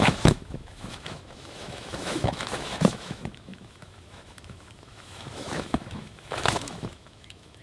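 Footsteps and the knocks and rustle of camping gear being handled, coming in three short spells of clatter.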